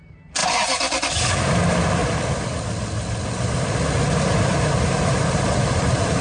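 Toyota Tundra's 4.7-litre 2UZ-FE V8 cranked by the starter about half a second in, catching after about a second and settling into a steady idle. It is run to push air out of the freshly refilled cooling system after a new water pump and timing belt.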